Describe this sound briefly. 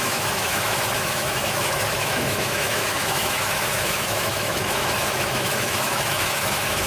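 Green masala bubbling and sizzling steadily in oil in a pot at the bhuna stage, as the paste thickens and the oil separates out.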